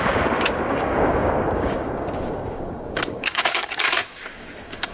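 The echo of a shotgun blast dying away over about three seconds, with a single click about half a second in. Then comes a quick run of metallic clicks and clacks from the pump-action shotgun as it is loaded and worked, and a couple more clicks near the end.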